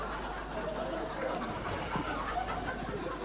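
Studio audience laughing after a punchline, the laughter thinning into scattered chuckles and murmurs.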